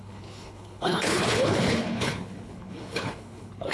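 A glass baking dish is slid onto a metal oven rack: a scraping rattle about a second in, lasting about a second, then a smaller knock and another clunk near the end, over a low steady hum.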